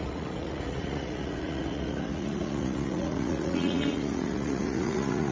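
Motorcycle engines and street traffic, a steady noise with a pitched note that rises and falls in the middle and a brief high-pitched tone about three and a half seconds in.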